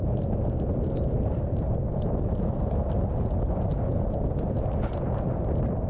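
Hurricane eyewall wind buffeting a roof-mounted GoPro MAX's microphones: a loud, steady, deep rumble of wind noise, with raindrops striking the camera as scattered ticks.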